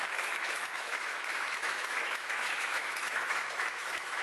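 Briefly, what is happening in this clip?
Audience applauding.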